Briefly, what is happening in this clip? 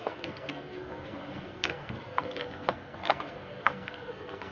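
Handling noise: irregular light clicks and taps as the phone camera is moved about and fumbled with.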